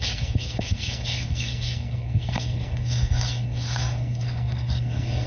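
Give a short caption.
Bubble wrap and foam packing peanuts crinkling and rustling in irregular bursts as a ferret scampers and burrows through them on a tile floor, over a steady low hum.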